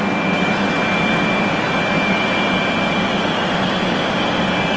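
Steady running noise inside a Yamagata Shinkansen Tsubasa car travelling at speed: an even rumble and rush with a thin high whine held above it.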